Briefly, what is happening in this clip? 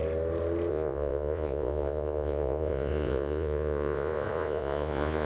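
Yamaha XJ6's 600 cc inline-four running through a muffler-less 8-inch straight-pipe exhaust while ridden, its note rising and falling with the throttle.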